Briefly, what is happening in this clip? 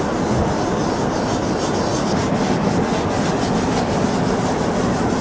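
A cloth rubbing oil across the surface of an oil painting in repeated strokes, oiling out dull patches of the paint.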